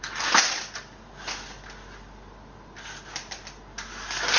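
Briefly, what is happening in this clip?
Wooden Venetian blind worked by its pull cords.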